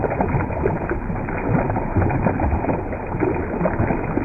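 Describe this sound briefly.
Water spilling and dripping off the scalloped rim of a fountain's upper bowl and splashing below, a steady, even patter.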